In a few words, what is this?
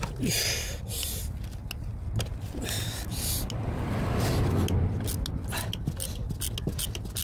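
aerosol spray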